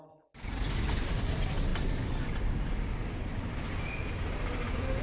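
A man's voice stops about half a second in; then a vehicle engine runs steadily with a heavy low rumble, and people's voices are heard faintly behind it near the end.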